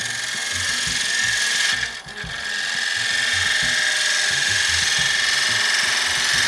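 Turning tool cutting the inside of a walnut vessel spinning on a wood lathe: a loud, steady hissing scrape with a high whine running through it, which breaks off briefly about one and a half seconds in and then picks up again.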